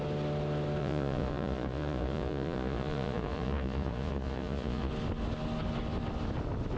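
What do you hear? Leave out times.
Small motorboat's engine running under way.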